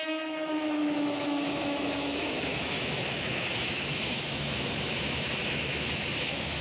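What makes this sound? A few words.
freight train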